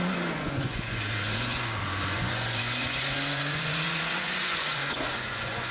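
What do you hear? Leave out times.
Mercedes-Benz G-Class engine revving up and down under load as the 4x4 ploughs through deep snow, its pitch dropping and climbing several times.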